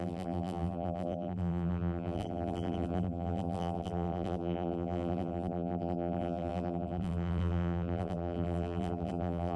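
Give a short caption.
Ford Focus RS Mk3's 2.3-litre turbocharged four-cylinder, heard from inside the cabin, accelerating up through the gears. The engine note climbs steadily.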